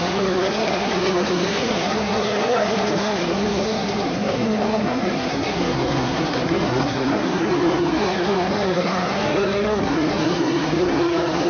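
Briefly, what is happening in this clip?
Several 2013 Formula One cars' 2.4-litre V8 engines at high revs, overlapping as the cars pass one after another.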